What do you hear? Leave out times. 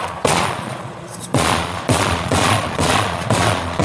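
Daytime aerial fireworks shells bursting in a rapid series.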